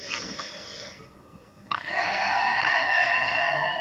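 A woman breathing in time with a rotating stretch. A soft inhale comes in the first second. After a click about two seconds in, a longer, louder open-mouth exhale follows as she leans forward.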